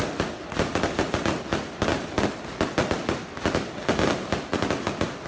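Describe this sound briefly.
Aerial firework shells bursting in a dense, continuous barrage.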